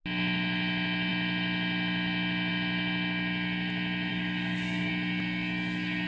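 Steady electrical mains hum with a buzzy stack of overtones from an electric guitar amplifier rig left on and idle. It starts suddenly just after the beginning and holds at an even level.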